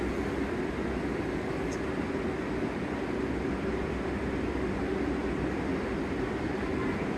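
Steady drone of a subway shuttle train standing at the platform, its air conditioning running, in an underground station.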